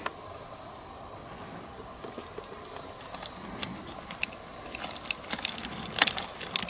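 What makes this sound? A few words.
insects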